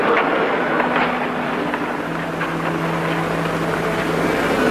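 Crowd of many voices murmuring together in a dense, steady hubbub, with a faint low held tone under it.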